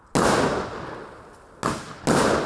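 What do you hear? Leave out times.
Chinasky EP-4011A 30 mm, 20-shot consumer firework cake firing its shells in sequence.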